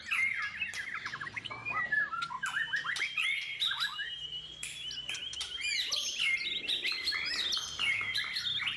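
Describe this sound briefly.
White-rumped shamas (murai batu) singing: a dense, unbroken stream of overlapping rapid whistles, trills and harsh chattering notes.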